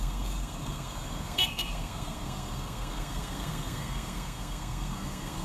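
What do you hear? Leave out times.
City street traffic: a steady rumble of car and motorcycle engines.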